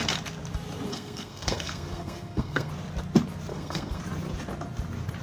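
A clear plastic bag full of small plastic toy accessories being handled: it crinkles and rattles, with scattered sharp clicks and knocks, one of them loud about three seconds in.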